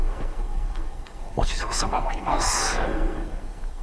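A man whispering a few words under his breath, mostly between about one and a half and three seconds in, with a few faint ticks before it.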